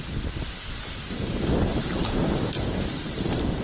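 Wind buffeting the microphone: a low, uneven rush of noise, with one faint click about two-thirds of the way through.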